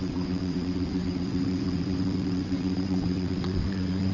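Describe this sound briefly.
Bow-mounted electric trolling motor humming steadily as it pushes the small fishing boat along.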